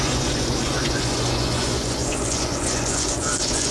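Steady faint hiss from a nine-tip HHO (oxyhydrogen) multi-burner running at about 90 watts under a stainless steel plate of water, over a low steady hum.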